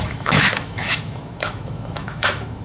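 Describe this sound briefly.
Plastic snack packet crinkling as it is handled, in a few sharp crackles.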